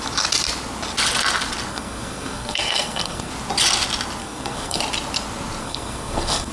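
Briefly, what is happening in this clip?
Dry banana peels crackling and clicking as they are broken up and handled.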